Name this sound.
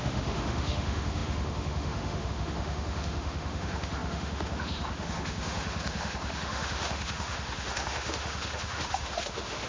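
boat engine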